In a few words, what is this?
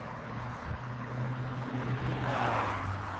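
engine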